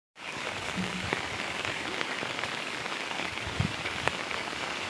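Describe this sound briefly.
Steady rain falling.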